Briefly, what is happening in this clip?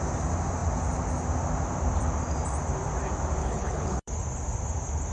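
Steady, high-pitched chorus of insects, with low rumbling noise beneath.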